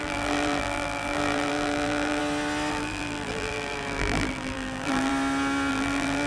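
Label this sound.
race car engine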